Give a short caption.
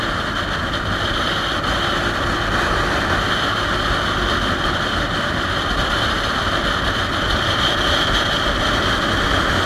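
Steady wind rush on the microphone of a moving motorcycle, with the 2013 Triumph Rocket 3 Touring's engine running underneath at an even cruising speed.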